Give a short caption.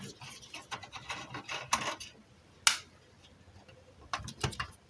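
Sheet-metal chassis of a Pioneer car stereo head unit being handled and taken apart by hand on a workbench: irregular metallic clicks, scrapes and rattles in bunches, with short pauses between them.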